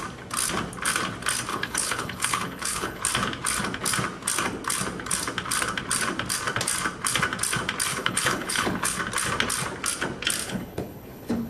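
Ratchet wrench clicking in quick, even strokes, about three clicks a second, as it turns a master cylinder mounting nut on the brake booster; the clicking stops about a second before the end.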